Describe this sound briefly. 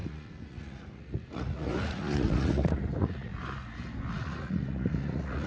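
Motocross dirt bike engines revving as they ride a dirt track. The pitch repeatedly climbs and falls off as the riders open and close the throttle, loudest as they pass close.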